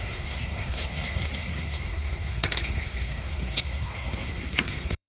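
A small kitchen knife slitting fresh green chillies by hand, giving a few faint, crisp clicks and snaps now and then over a low steady rumble. The sound cuts out for a moment near the end.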